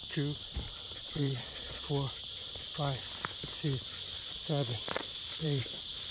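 Steady high-pitched chorus of insects, with a man's voice slowly counting aloud, one number about every second, over it.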